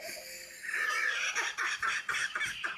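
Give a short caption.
A person laughing.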